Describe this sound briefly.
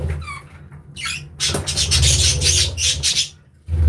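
A flock of budgerigars chirping and chattering in short bursts that come and go.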